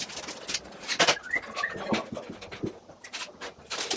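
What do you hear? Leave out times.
Irregular clicks and knocks from hand work with tools and metal conduit on a concrete floor.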